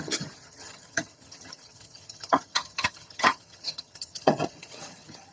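A steel spoon scraping and clinking against a kadai as fried paneer cubes are scooped out of hot oil, over a steady sizzle. The sound cuts off suddenly near the end.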